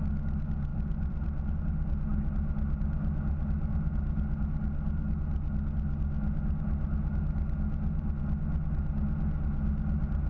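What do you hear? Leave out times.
Fishing boat's engine idling steadily, a constant low drone with no change in pitch.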